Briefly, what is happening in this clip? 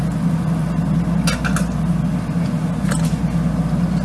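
Steady low hum, like an appliance running, under a few small clicks and gulps from drinking water out of a plastic cup.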